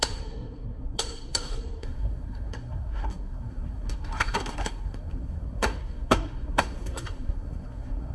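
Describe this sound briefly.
Demolition hammering on wood: about a dozen sharp hammer or pry-bar knocks, irregularly spaced, some with a short metallic ring, over a steady low rumble.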